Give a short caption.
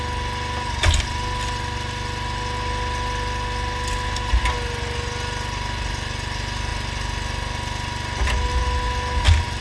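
Honda GX690 V-twin engine running steadily on a homemade hydraulic log splitter, with a whine that comes and goes as the splitter works. Several sharp cracks and knocks of logs splitting and pieces dropping.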